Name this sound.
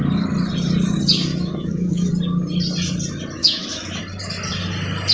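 motorcycle engine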